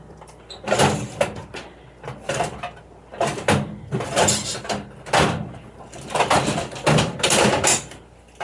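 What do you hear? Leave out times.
Household items being rummaged through and handled.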